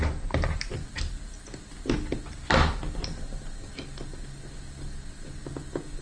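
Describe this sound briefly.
Scattered small clicks and taps of small wooden automaton parts and brass pins being handled and pressed together by hand.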